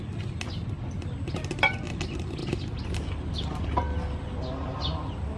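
Birds chirping in short, falling high notes, with scattered clicks and a low steady rumble. About four seconds in, a metal wok lid is handled and gives a short ringing clink.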